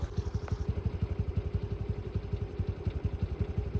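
A small engine running, a low, even thumping about ten times a second with a steady hum above it.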